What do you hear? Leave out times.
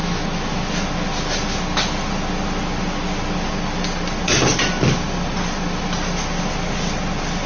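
Steady mechanical hum in the workshop.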